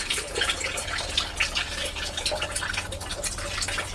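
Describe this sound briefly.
Leftover coolant dripping and trickling from a just-disconnected heater hose into a foldable drain funnel, heard as many small irregular drips and ticks.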